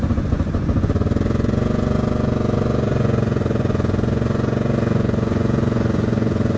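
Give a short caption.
Quad bike (ATV) engine running close up while driving through a shallow river.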